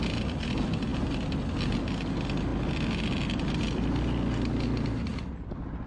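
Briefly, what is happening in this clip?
Yerf-Dog 3203 go-kart's small engine running hard under load as the kart drives through snow.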